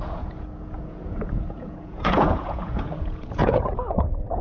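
Water sloshing against the hull of a drifting boat, with a low wind rumble on the microphone and two louder rushing surges of water, about two and three and a half seconds in.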